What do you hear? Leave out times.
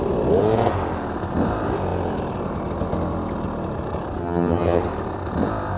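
Enduro dirt bike engine revving up and down under constantly changing throttle as the bike is ridden over rough forest ground, with occasional knocks from the chassis.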